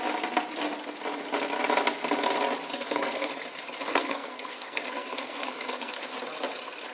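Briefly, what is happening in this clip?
A gravity-fed oil vending machine pouring a thin stream of oil into a plastic jar.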